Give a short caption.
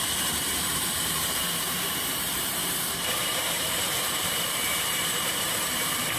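Sawmill band saw running and slicing rain tree wood planks: a steady machine noise with a high tone and hiss.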